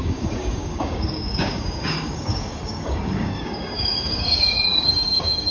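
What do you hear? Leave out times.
Koki 104 container wagons of a freight train rolling slowly past, wheels rumbling with a few clicks over rail joints.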